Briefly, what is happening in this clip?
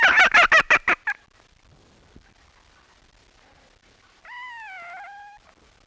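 Fox calling.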